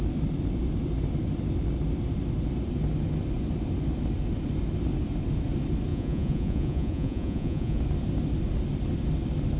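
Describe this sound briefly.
Steady low rumble of a jet airliner's engines and airflow heard inside the passenger cabin during the climb after takeoff.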